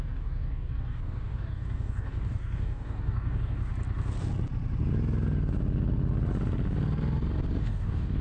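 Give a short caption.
Yamaha MT-07 parallel-twin running through an SP Tadao Power Box full exhaust under way at town speeds, picked up close by a microphone in the rider's back pocket.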